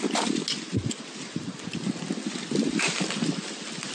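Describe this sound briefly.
Dry kudzu leaves crinkling and crunching as they are handled and crushed by hand into tinder.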